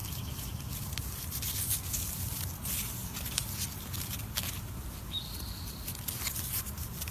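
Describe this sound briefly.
Bush bean leaves rustling as a hand brushes through the plants, with scattered clicks and rustles from footsteps and the handheld phone, over a steady low rumble.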